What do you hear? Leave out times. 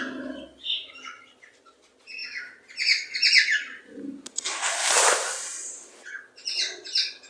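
Cockatiels chirping in repeated short bursts of quick notes.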